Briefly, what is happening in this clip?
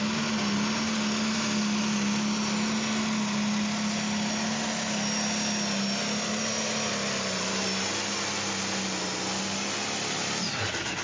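Turbocharged diesel engine of a Limited Pro Stock pulling tractor running at full throttle through a pull.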